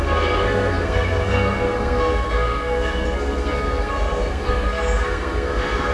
funeral inside of the church and sound of the winter landscape around.